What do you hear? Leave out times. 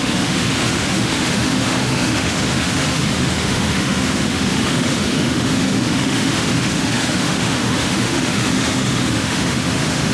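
Steady, unbroken storm noise: a dense rushing hiss over a low rumble, with no separate events.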